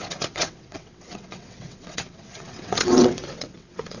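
Scattered soft clicks and rustling of things being handled close to the microphone, with a brief murmur of a voice about three seconds in.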